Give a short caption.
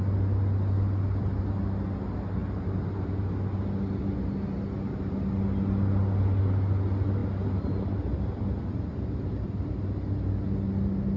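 A steady low mechanical hum over a rumble, swelling and easing slowly.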